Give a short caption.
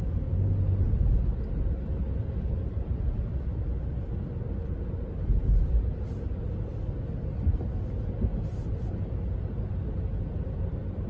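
Car cabin road noise while driving on a wet road: a steady low rumble of tyres and engine, with a few brief louder thumps from bumps in the road.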